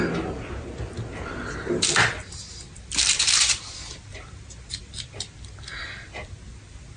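Rustling and crinkling of plastic sheeting and foil being handled on a craft table, loudest about 1.5 s in and again around 2.5 to 3.5 s in, then a few faint clicks and taps.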